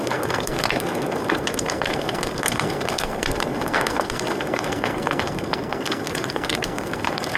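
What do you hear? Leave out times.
Wood fire crackling in a wood stove: irregular sharp pops and snaps over a soft, steady hiss.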